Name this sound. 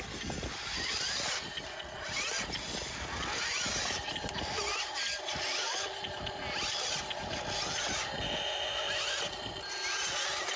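RC truck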